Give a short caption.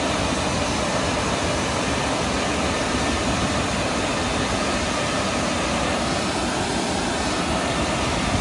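WashTec EasyWash rollover car wash on its drying pass.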